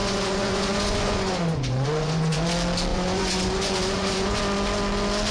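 Folkrace car's engine running hard at high revs, heard loud from inside the stripped cabin. The revs dip sharply and pick up again about one and a half seconds in, then climb slowly.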